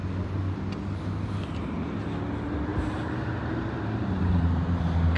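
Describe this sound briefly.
Background motor traffic.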